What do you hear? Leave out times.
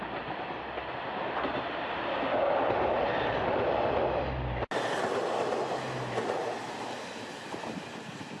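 Diesel trains running through a small station.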